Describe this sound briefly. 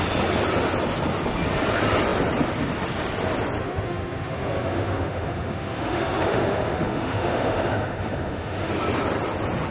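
Freight train of covered hopper wagons rolling past at close range: a steady rumble of steel wheels on rail.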